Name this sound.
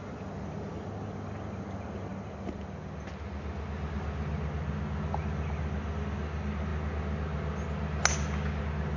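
golf club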